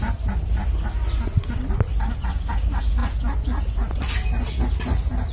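Quick, repeated scraping strokes of a fixed curved boti blade peeling the rind off a green gourd, about three a second, with one sharp click about two seconds in.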